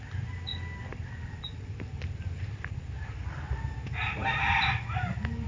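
A rooster crowing faintly in the background, one call about a second long near the end, over a low steady hum.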